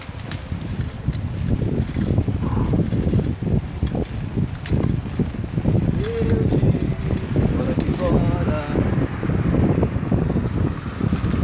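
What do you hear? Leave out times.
Wind buffeting the microphone of a camera carried on a moving bicycle: a loud, gusty low rumble that rises and falls throughout.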